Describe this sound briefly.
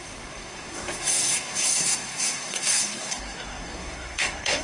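Hand tools working on a bicycle crank arm: a crank puller and wrench scraping and clinking against metal.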